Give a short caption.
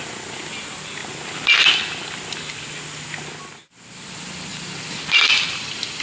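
Baseball bat striking pitched balls during batting practice.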